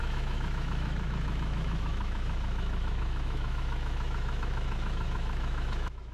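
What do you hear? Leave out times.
Land Rover engine running at a steady low speed while the vehicle crawls along an off-road track.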